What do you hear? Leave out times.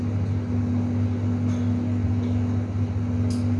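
A steady low hum from a running motor or electrical appliance.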